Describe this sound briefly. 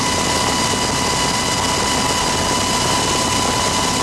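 UH-60 Black Hawk helicopter heard from inside the cabin in cruise flight: a steady, even drone of rotor and turbines with a constant high-pitched whine over it.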